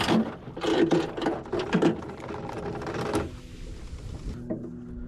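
Anchor chain rattling as it is paid out over the boat's metal bow roller to drop anchor. The clattering stops about three and a half seconds in.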